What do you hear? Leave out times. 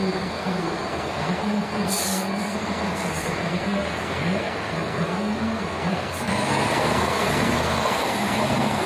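Tatra trial truck's diesel engine revving and labouring through a steep off-road section, its note rising and falling.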